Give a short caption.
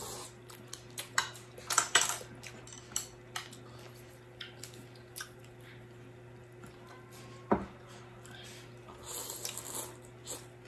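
People chewing and slurping batchoy noodles.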